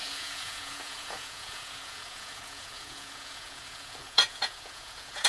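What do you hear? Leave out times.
Curry masala and potatoes sizzling in a metal wok while a steel spatula stirs and scrapes through them.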